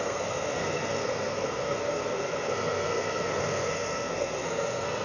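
Handheld hair dryer running steadily: an even rush of blown air over a constant motor hum. It is heating vinyl wrap film to soften it so it can be stretched into place.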